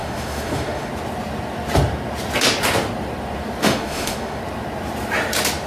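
Scattered short rustles and clicks from a wrapped steel bar being handled: leather and cloth wraps shifting and rubbing in the hands. The loudest comes about two and a half seconds in, with a cluster near the end and a couple of dull low thumps.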